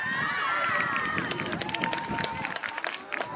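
High-pitched voices shouting and calling over one another at a rugby match, with one long held shout about one and a half seconds in. A scattered run of sharp taps or claps joins in during the second half.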